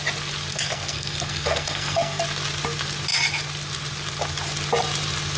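Sabudana khichdi mixture sizzling lightly in a kadhai on the gas, with several short taps and scrapes as a steel bowl and wooden spatula knock against the pan while ground peanuts are tipped in.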